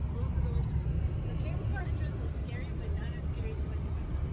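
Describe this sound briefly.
Steady low rumble of a car's engine and tyres heard from inside the cabin while driving along a winding road.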